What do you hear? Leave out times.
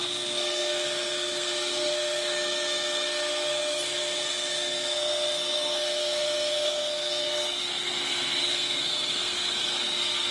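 CNC router running with its spindle and dust-extraction hose drawing air: a steady hum under a constant airy hiss.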